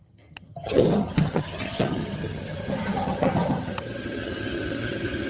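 A 1.28-gallon-per-flush Kohler Wellworth toilet is flushed with its tank lid off. About half a second in, a clunk and a sudden rush of water come as the tank empties. A steady rush of water follows.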